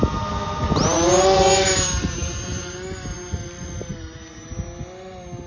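Electric motors and propellers of an XK X520 VTOL model plane whining at low throttle, then spooling up sharply about a second in for a vertical takeoff. The whine then holds a high pitch and fades as the plane climbs away, with wind buffeting the microphone.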